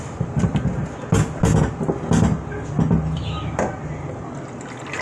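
Several sharp clinks and knocks of a glass and a pot being handled on a stone counter, the loudest three close together about a second and a half to two seconds in, with softer ones after.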